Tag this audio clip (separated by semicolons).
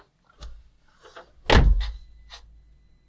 bang; car; close; door; outside; shut